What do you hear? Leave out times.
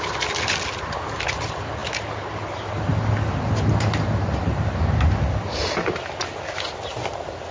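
Paper seasoning packets being torn open and shaken out.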